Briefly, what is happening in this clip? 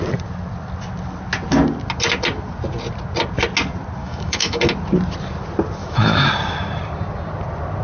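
Scattered clicks and knocks from handling the controls of a Cub Cadet 125 garden tractor before it is started.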